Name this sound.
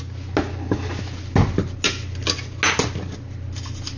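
workbench handling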